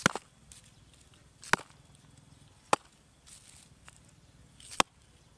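Five sharp, separate clicks or knocks at uneven intervals, each cut short, over a faint outdoor background.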